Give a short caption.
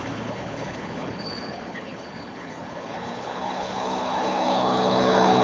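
A motor vehicle driving past on the street.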